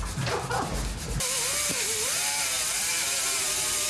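Pneumatic die grinder with a small sanding disc running against fiberglass: a loud rush of air with a whine that wavers in pitch as the disc bears on the work. It starts about one and a half seconds in and keeps going.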